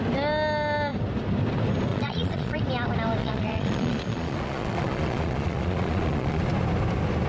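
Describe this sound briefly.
Automatic car wash heard from inside the car's cabin: water spray and spinning cloth brushes running loudly over the car.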